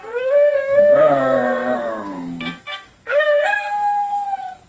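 Wire-haired fox terriers howling: two long, wavering howls with a short break about three seconds in. In the first howl a higher and a lower voice overlap.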